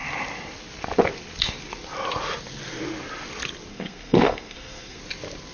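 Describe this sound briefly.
Close-miked mouth sounds of a person drinking carbonated soda from a plastic bottle: a few sharp clicks and gulps.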